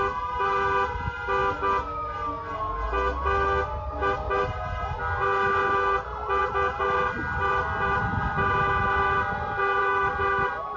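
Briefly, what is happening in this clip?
Fire truck siren wailing.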